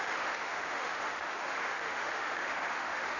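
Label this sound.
applause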